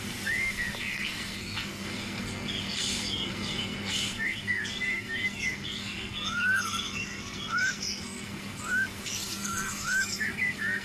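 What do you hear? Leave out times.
Small birds chirping.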